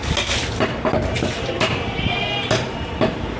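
Butcher's cleaver chopping goat shoulder meat on a wooden chopping block: a quick, irregular run of sharp knocks, two or three a second. A goat bleats briefly about two seconds in.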